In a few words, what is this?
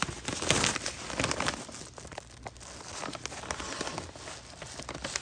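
fabric rustling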